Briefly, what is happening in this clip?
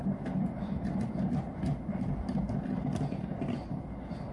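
A Beyblade Burst spinning top whirring steadily as its tip spins against a tabletop, with scattered light clicks.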